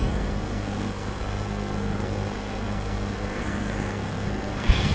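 Steady low hum, the constant background drone of the recording setup, with a brief soft knock near the end.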